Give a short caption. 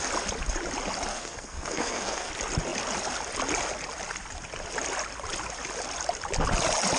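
Water swishing and sloshing around waders as someone wades out through shallow, calm sea water, in irregular strides.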